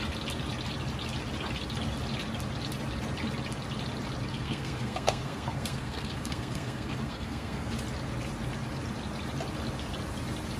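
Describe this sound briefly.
Marinated chicken wing middles being deep-fried in hot oil in an iron wok.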